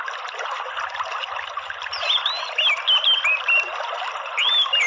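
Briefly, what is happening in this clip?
Running water trickling steadily.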